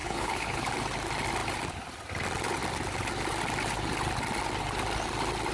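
Yamaha NMax 155 scooter's single-cylinder engine pulling at low speed up a rough dirt track. It dips briefly about one and a half seconds in, then picks up again.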